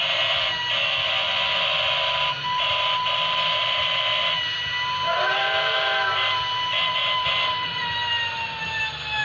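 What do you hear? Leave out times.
Model train's sound module playing a fire siren that slowly winds up and down in pitch throughout.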